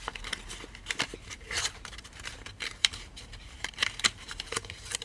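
Creased origami paper rustling and crinkling as hands open out a folded module: irregular short crackles, the sharpest about one and a half and three seconds in.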